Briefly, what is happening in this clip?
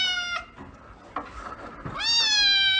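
Young kitten meowing.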